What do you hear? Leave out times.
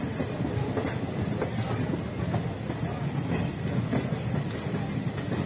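Diesel-electric multiple unit train running, heard from on board: a steady rumble of wheels on the track with a few sharp clacks at uneven intervals as the wheels pass over rail joints.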